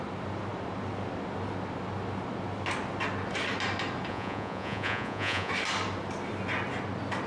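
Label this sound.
metal parts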